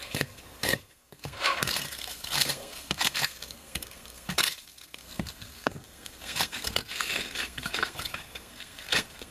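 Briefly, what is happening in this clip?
Steel flat bar scraping and jabbing at a stripped tile-roof deck, with irregular metallic clinks and scrapes as it knocks against broken concrete tile pieces and old battens.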